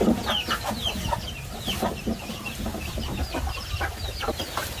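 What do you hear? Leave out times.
Farmyard poultry calling: chickens clucking among many short, high, falling peeps.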